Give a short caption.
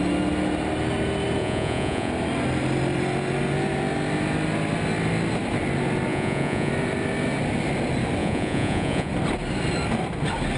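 Lotus Esprit V8 race car's V8 engine heard from inside the cockpit at racing speed, its pitch climbing repeatedly and stepping down at each gear change as it accelerates and slows for corners.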